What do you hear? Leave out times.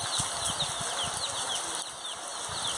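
Heavy rain falling steadily.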